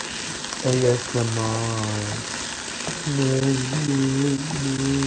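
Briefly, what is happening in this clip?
Black beans and corn sizzling in a hot nonstick frying pan while a wooden spoon stirs through them.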